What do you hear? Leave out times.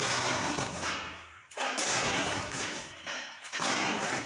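Cardboard boxes of wire coils being lifted out of a cardboard carton and set down.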